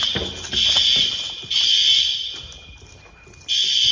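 System Sensor L-series fire alarm horns sounding the temporal-3 evacuation pattern: three horn blasts, a pause of about a second, then the three-blast cycle starting again. Each group fades slowly, echoing in the stairwell.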